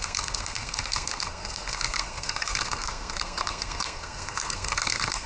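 Typing on a Logitech G915 low-profile mechanical keyboard with GL Linear switches: a quick, even run of light key clicks as keys are pressed and released, really pretty quiet.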